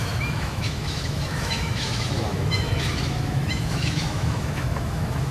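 Birds chirping in short high trills several times, over a steady low rumble.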